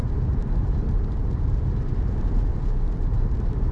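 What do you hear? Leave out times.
A car driving: a steady low rumble of engine and road noise that holds even throughout, with a faint steady whine above it.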